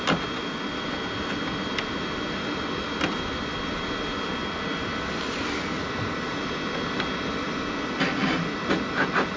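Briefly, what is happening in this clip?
Cheap flux-core wire welder running with a steady hum.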